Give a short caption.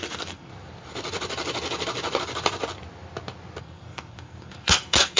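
Ginger and garlic grated on a plastic grater.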